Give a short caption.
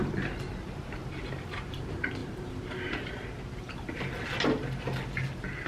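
Close mouth sounds of two people eating fried chicken drumsticks: chewing, wet lip smacks and meat being pulled off the bone, with scattered small clicks.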